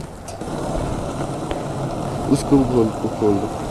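Petrol gushing from a pump nozzle into a plastic jerrycan: a steady rushing noise. A voice speaks faintly about two and a half seconds in.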